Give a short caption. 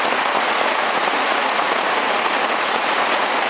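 Hard tropical rainforest rain, heard from under a tarp: a dense, steady hiss of drops on foliage and on the tarp overhead, unchanging throughout.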